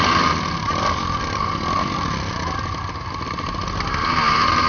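Motocross dirt bike engines running at low speed, the pitch rising and falling with the throttle.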